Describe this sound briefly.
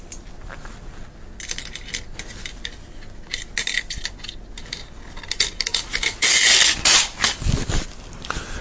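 Metal clicks and clinks of a Colt 9mm carbine's buffer assembly being handled, with the buffer spring scraping as it is drawn out of the buffer tube.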